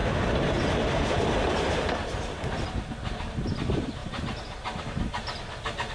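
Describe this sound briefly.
Narrow-gauge steam train, the locomotive Dolgoch with its vintage four-wheeled carriages, running past with a rapid clatter of wheels over the rail joints.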